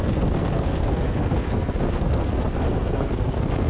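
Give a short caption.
Wind rushing and buffeting over a motorcycle-mounted camera's microphone while riding at about 55–65 km/h, with road and engine noise of the motorcycle underneath.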